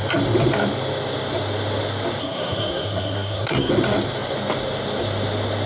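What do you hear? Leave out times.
3D printer running on TMC2208 stepper drivers: the stepper motors give only a quiet low hum that changes pitch several times as the moves change, over the steady whir of the printer's fans.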